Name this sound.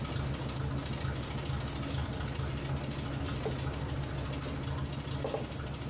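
tractor engine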